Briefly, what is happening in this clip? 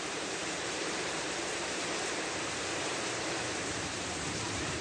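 Heavy rain pouring steadily, an even hiss of rain falling on the road and roofs.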